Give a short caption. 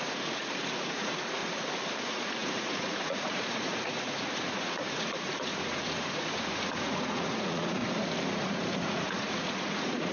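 Rain falling into a flooded puddle: a steady patter with scattered sharper drips that slowly grows louder.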